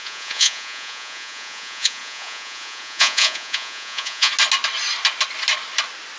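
Sharp clicks and clinks of small hard objects being handled: one about half a second in, another about one and a half seconds in, then a quick run of clatters from about two and a half to five and a half seconds in. A steady hiss runs underneath.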